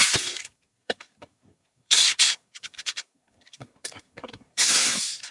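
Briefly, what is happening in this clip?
Irregular bursts of work noise as a wooden bed is taken apart with a cordless drill: screws being backed out and boards scraping and knocking. Each burst stops abruptly.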